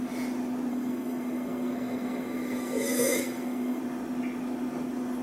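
A man sips iced coffee from a glass over a steady low room hum, with a short breathy sip about three seconds in. Near the end there is a sharp knock as the glass is set down on the table.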